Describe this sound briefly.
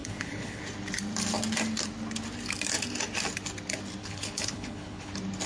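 Small plastic remote-control key fobs being handled and set down, their metal keyring snap hooks clinking.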